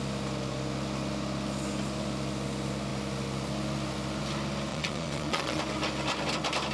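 Small tracked excavator's diesel engine running at a steady speed as it digs, with a few short knocks late on. The sound changes abruptly just before the end.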